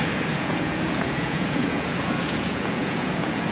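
Steady city street ambience: a continuous wash of low noise with a few faint ticks.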